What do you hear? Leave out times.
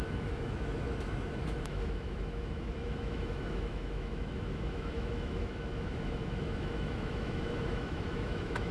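Cabin noise of a Boeing 737-800 with CFM56 engines, heard over the wing: a steady rumble of engines and airflow with a steady whine.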